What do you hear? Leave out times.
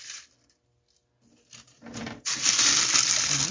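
Dry, brittle dehydrated spinach leaves crackling and crunching as they slide off a flexible plastic dehydrator sheet into a stainless steel canning funnel and are pushed down into a glass jar.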